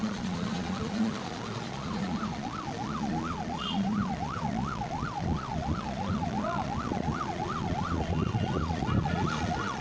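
Vehicle siren in a fast yelp, its pitch sweeping up and down about three times a second, over traffic noise. A low steady hum comes and goes through the first half.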